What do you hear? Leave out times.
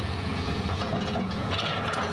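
Hitachi hydraulic excavator running steadily under load as the boom swings and the bucket drops into the spoil pile.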